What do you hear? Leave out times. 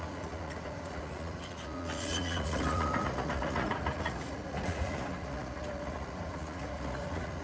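Liebherr PR 746 crawler dozer at work, its diesel engine running steadily.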